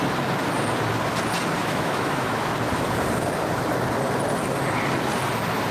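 Steady background noise, a low hum with hiss, and no speech.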